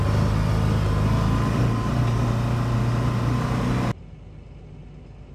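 Vehicle engine running steadily, heard from inside the cab. About three and a half seconds in it cuts off abruptly to a much quieter, steady hum.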